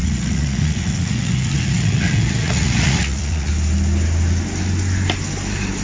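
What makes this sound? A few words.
vehicle engine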